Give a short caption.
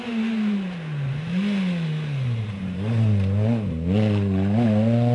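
Rally hatchback's engine at full effort on a twisty stage: the revs rise and fall again and again through the bends.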